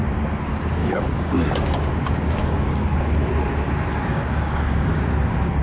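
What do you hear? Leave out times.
Low, steady hum of a 30 HP Mercury outboard idling, with scattered clicks and knocks.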